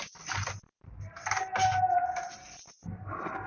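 Crepe paper rustling and crinkling in the hands as it is handled, in short scattered bursts. A drawn-out pitched call sounds in the background about halfway through, and another one near the end.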